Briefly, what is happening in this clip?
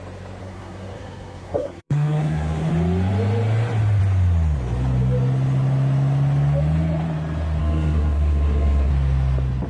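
Polaris Slingshot three-wheeled roadster's engine running under way, heard from the open cockpit, its pitch rising and falling as it speeds up and shifts.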